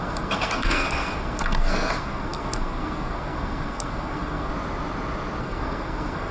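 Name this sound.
computer keyboard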